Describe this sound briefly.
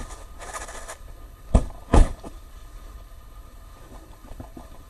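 Paintbrush strokes scrubbing oil paint onto canvas in short scratchy passes.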